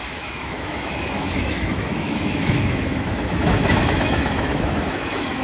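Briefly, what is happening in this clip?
Freight train of autorack cars rolling past, a steady rumble with wheels clacking over the rail joints and occasional wheel squeal.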